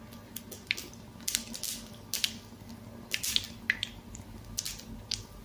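Mustard seeds popping in hot coconut oil in a nonstick pan: a dozen or so irregular sharp crackles over a faint sizzle. The popping is the cue that the tempering is done and the oil is ready for the onion.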